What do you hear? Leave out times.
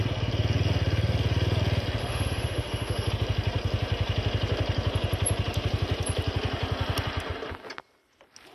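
Motorcycle engine running as the bike is ridden.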